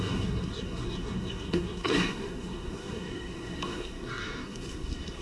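An adult American robin leaving its nest under a deck: one short, harsh burst about one and a half seconds in, much the loudest sound. Faint, short, high bird chirps come and go throughout.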